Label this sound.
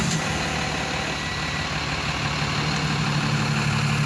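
truck engine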